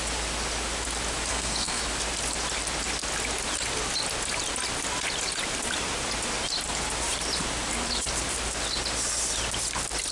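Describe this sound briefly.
A small dog stepping into and settling in a shallow plastic tub of water: scattered splashes and sloshing.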